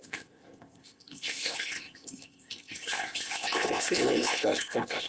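Water dripping and splashing back into a tub as soaked wool skeins are lifted out and squeezed by hand. The skeins are being pre-soaked in a vinegar-and-water bath before dyeing. The splashing is louder from about three seconds in.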